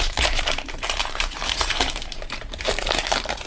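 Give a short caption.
Trading-card pack wrappers being torn open and crumpled by hand.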